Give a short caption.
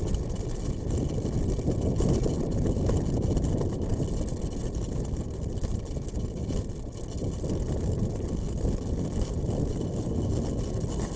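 A vehicle engine running steadily as it travels over a rough dirt track, a continuous low rumble.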